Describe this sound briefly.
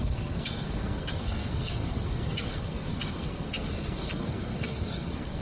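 Small birds chirping over a steady background hiss.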